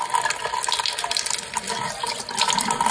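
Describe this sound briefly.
Water from a kitchen tap running into a sink, splashing over a hand held in the stream to rinse the face.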